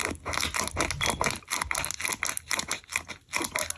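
Homemade cardboard spray bottle being pumped: the tape-wrapped cardboard nozzle is pressed down again and again against a spring inside, giving quick crinkly clicks of tape and cardboard, about four or five a second.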